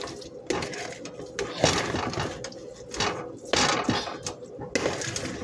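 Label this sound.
spoon in bowl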